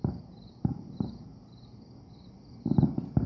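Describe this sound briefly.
Distant aerial firework shells going off.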